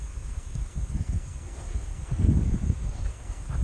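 Wind buffeting the camera's microphone: an uneven low rumble, a little stronger about two and a half seconds in.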